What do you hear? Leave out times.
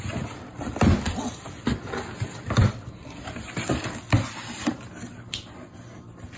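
A cardboard shipping box being opened by hand: tape and flaps pulled, cardboard rustling and scraping.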